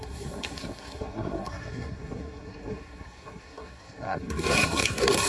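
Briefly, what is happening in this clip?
Trowel and concrete-block work.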